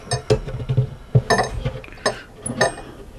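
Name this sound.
clamps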